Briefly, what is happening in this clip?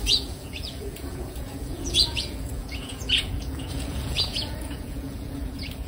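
Sparrows chirping in short, scattered chirps while they feed on the ground, over a low rumble.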